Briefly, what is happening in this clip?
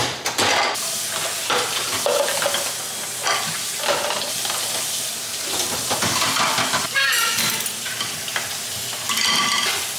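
Dishes and cutlery clattering as a dishwasher is unloaded: plates, bowls and utensils clink against each other and the wire racks, with short ringing clinks among the clatter.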